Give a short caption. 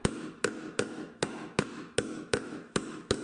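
Hammer striking the outer race of a steel ball bearing, driving it into the bearing seat of an LG washing machine's plastic rear tub half.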